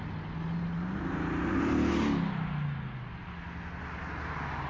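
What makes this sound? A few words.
truck engine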